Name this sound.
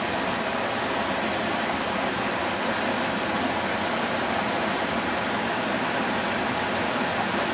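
river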